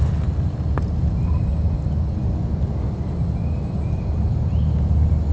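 Flooded-forest ambience: a steady low rumble with faint, short high animal calls every second or so, and a single click about half a second in.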